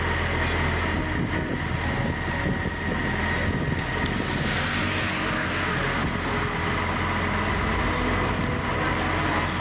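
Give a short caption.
Tatsuo EP80-8 wheeled excavator running steadily, with a steady high whine, as its hydraulic auger drills into the roadside.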